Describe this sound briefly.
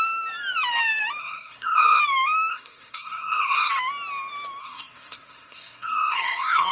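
Newborn Phalène puppies, a few hours old, crying in high, thin squeals.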